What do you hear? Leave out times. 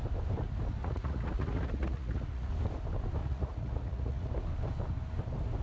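Honda 8 hp twin-cylinder four-stroke outboard running at speed, driving an aluminum jon boat across open water. Its steady drone is partly covered by wind buffeting the microphone and water rushing along the hull.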